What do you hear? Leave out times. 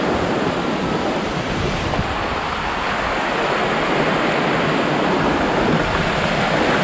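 Steady rushing of a rocky mountain stream: an even wash of water noise with no rhythm or tones.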